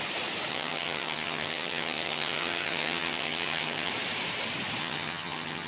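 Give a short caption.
Waterfall pouring over rock ledges: a steady, even rush of falling and splashing water.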